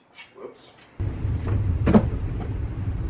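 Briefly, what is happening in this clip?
Scattered knocks, clicks and rustles of gloved hands and tools working in a car's carpeted trunk while the floor is opened up to reach the fuel pump access cover.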